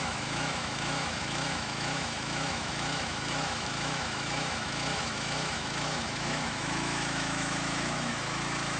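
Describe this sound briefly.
Pressure washer running steadily while its jet sprays degreased engine parts, an AC compressor and brackets, clean.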